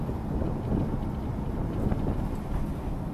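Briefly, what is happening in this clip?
Scania OmniCity N230UD double-decker bus's five-cylinder diesel engine running while the bus is under way, heard from inside the lower deck: a steady engine drone over heavy road rumble.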